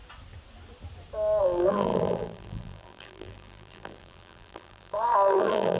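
Amur tiger calling twice, each call about a second long, the first about a second in and the second near the end. Each starts as a pitched tone and turns rough. The calls are those of a tiger separated from its sibling.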